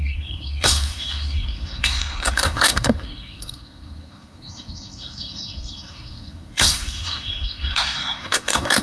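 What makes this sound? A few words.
rifle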